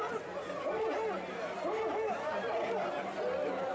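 Many voices calling out over one another in rising-and-falling cries, shouts from the people around a tbourida charge of galloping horsemen.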